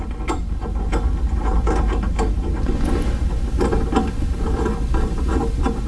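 Faucet diverter adapter being screwed by hand onto the threaded tip of a chrome faucet: a run of small, irregular clicks and ticks as the threads are turned hand tight.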